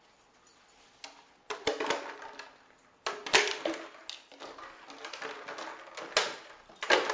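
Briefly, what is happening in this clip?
A dog pushing and biting at an empty clear plastic bottle with popcorn inside.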